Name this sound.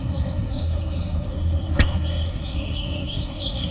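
miniature bricks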